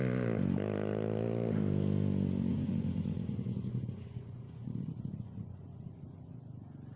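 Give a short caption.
Single-cylinder 125cc pit bike engine revving hard, its pitch climbing and dropping several times as it pulls away and fades into the distance.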